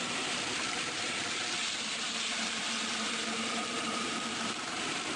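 24-volt Power Wheels Jeep ride-on toy driving in circles on asphalt: a steady whine from its electric drive motors and gearboxes under the rough rolling noise of its hard plastic wheels on the pavement.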